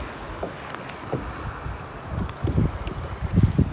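Wind rumbling on the microphone, with a sharp click near the start and a few soft knocks as a telescoping aluminum phone-mount pole is handled and extended in a kayak's scupper hole.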